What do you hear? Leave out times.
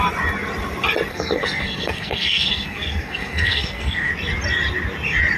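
Birds chirping and calling repeatedly.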